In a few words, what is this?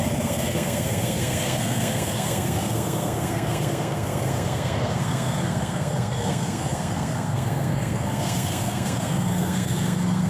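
motorcycle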